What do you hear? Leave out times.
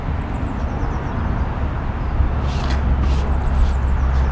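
Outdoor background.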